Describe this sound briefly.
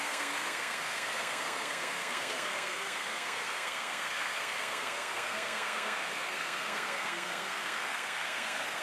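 Thin waterfall pouring down onto rock.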